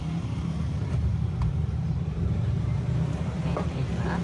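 Steady low mechanical rumble, with a few light clicks of small parts and tools on the work table; the sharpest click comes near the end as a part is set down in a metal tin lid.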